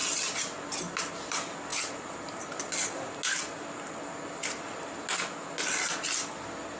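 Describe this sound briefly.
A spoon stirring a thick brinjal-and-yogurt mash in a steel pan, with irregular short scrapes and clinks of the spoon against the metal.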